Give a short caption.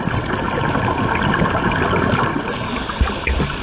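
Underwater ambience picked up through a camera housing.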